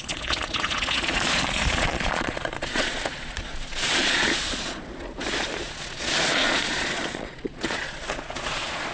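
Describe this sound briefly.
Wet sponges full of soapy cleaning solution squeezed by hand over and over.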